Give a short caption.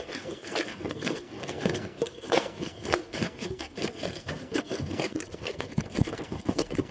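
Plastic wrap being pulled off its roll and wound around a glued-up stack of wood laminations: a rapid, uneven crackling.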